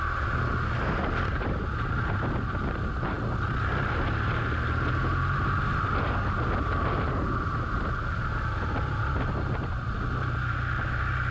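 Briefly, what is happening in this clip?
BMW R1200GS Adventure's boxer twin engine running steadily at low road speed, with a steady high hum over the low engine note.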